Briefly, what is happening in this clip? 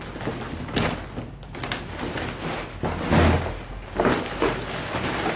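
Paper and fabric shopping bags rustling and crinkling as they are carried and set down in a pile, with a few soft thumps.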